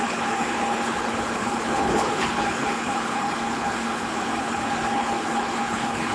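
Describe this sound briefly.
Osaka Monorail 3000 series car running between stations, heard from inside the cabin: the steady rolling noise of its rubber tyres on the guideway, with a steady low hum and a higher whine from the Hitachi IGBT inverter-driven motors.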